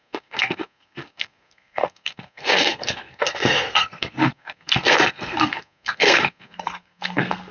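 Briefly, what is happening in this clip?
Close-miked mukbang eating of watered rice (pakhala bhat) with crunchy side dishes: irregular crunching bites and chewing throughout.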